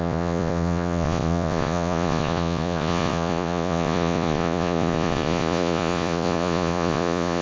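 Outdoor city ambience: a steady hum of road traffic, slowly getting quieter.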